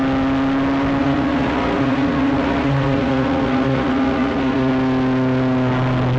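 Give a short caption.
Electric motor and propeller of a TW-747 RC model Cessna running in flight, heard from the onboard camera: a loud, steady buzzing drone over wind hiss, its pitch rising and falling slightly with the throttle.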